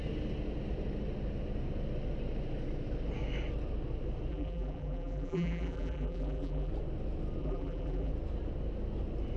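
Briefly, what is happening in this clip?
Steady low wind rumble on the microphone of a moving bicycle, mixed with the noise of motor traffic in a city street.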